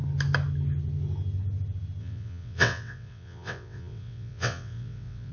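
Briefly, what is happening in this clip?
A steel lock pick working the pins of a 38 mm Ace brass padlock under a tension wrench: a string of small metallic clicks and scrapes.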